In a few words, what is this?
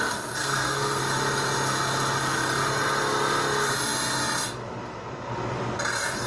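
cut-off wheel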